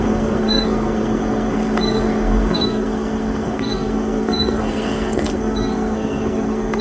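Touch-panel key beeps of an office multifunction copier: a series of short, high, single-pitched beeps, roughly one a second, as its touch screen is tapped, over the machine's faint steady hum.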